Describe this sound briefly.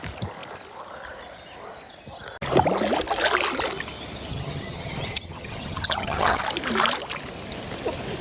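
Water splashing and trickling around a kayak as the paddle strokes through it.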